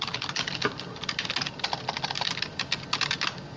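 Typing on a computer keyboard: a quick run of keystrokes that stops shortly before the end.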